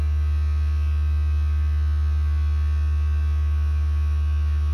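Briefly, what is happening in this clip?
Steady low electrical hum, like mains hum, with fainter steady higher tones above it and no change in level.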